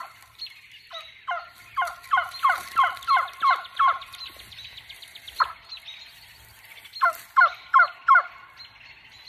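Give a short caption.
Trumpet-style turkey call with cane-yelper internals, blown by mouth to imitate hen turkey yelps.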